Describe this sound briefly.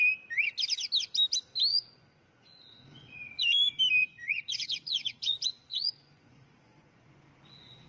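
Oriental magpie-robin (kacer) singing loudly in bursts of rapid sweeping trills mixed with short whistled notes.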